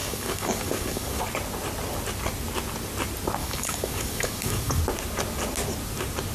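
Close-miked chewing: soft, scattered wet mouth clicks and smacks, a few of them sharper, as a person eats.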